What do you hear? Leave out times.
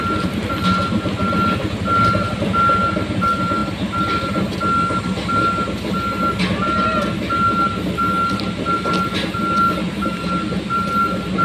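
JCB backhoe loader's diesel engine running steadily while its reversing alarm beeps in a regular on-off rhythm.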